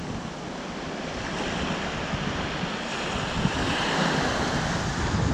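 Small waves breaking and washing up a sandy shore of the Black Sea: a steady hiss of surf that swells about halfway through. Wind buffets the microphone with a low rumble at the start and again near the end.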